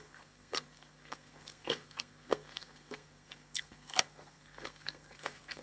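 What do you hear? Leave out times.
A person biting and chewing crisp blanched cuttlefish.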